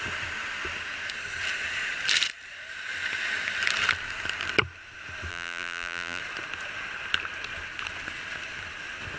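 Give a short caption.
Fire hose nozzle spraying water into a burning house: a steady hiss and splash of the water stream with scattered crackles and clicks.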